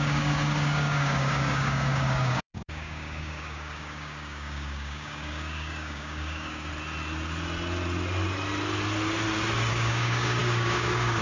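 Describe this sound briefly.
UAZ-469 off-roader's engine revving and pulling under load on a snowy climb.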